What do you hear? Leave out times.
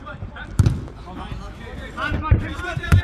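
A five-a-side football being kicked on an artificial pitch: a string of short, sharp ball thuds at irregular intervals, with players calling and shouting to each other between them.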